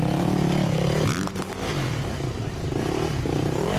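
Enduro dirt bike engine running steadily, easing off about one and a half seconds in, then revving up hard with a rising pitch near the end as the bike is powered over a log obstacle.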